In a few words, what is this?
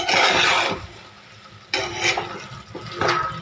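spoon in pan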